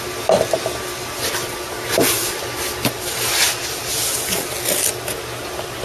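A few light knocks and clunks as a plastic Nesquik container and cups are handled and set down on a kitchen counter. The sharpest comes about half a second in, with smaller ones around two, three and five seconds in, and faint rustling between them.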